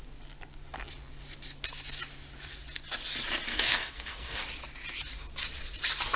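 Glossy pages of a large hardcover art book being turned and handled, a papery rustling and sliding with a few crisp ticks. It starts about a second in and is loudest around the middle.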